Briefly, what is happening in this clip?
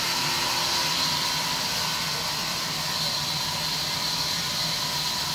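Large sawmill band saw running and cutting through a log, a steady hiss with a high whine, with occasional knocks as the wood is pushed along the steel table.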